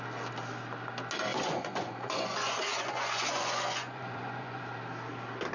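Metal baking sheet sliding and scraping onto a wire oven rack, faint and clattery, over a low steady hum. Near the end, a click as the oven door shuts.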